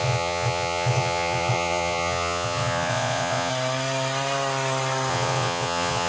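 A chainsaw's small two-stroke engine running at a steady speed, one even engine note that barely changes.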